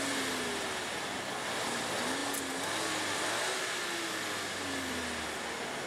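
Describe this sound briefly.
2016 Volvo XC90's 2.0-litre supercharged and turbocharged inline-four, in Park, revved over and over in quick blips.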